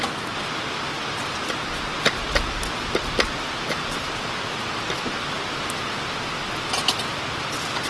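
Wood fire burning in a small box-type twig stove: a steady hiss with scattered sharp crackles and pops at irregular moments.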